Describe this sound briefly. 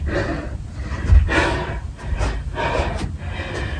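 A woman breathing hard, with quick, heavy breaths and gasps as she recovers from a high-intensity exercise.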